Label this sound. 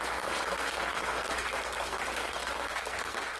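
audience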